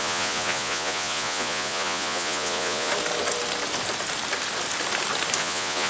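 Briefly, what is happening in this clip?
Hard rain falling steadily on garden foliage and lawn: an even hiss, with many sharp individual drop hits.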